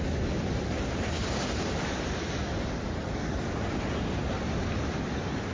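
Sea waves breaking and washing up the beach, with a wave's hiss swelling about a second in and then fading. Wind rumbles on the microphone underneath.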